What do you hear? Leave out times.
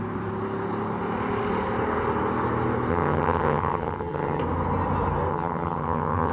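Car and truck engines revving and accelerating along the street, their pitch rising and falling several times, with a steady low exhaust rumble.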